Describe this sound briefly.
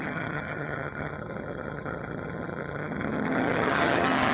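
Can-Am Outlander XMR 650 ATV engine revving up and down again and again under throttle as it is ridden through snow.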